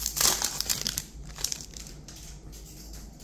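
Foil trading-card pack wrapper crinkling as it is handled and the cards are slid out, loudest in the first second or so, then fading to softer rustling.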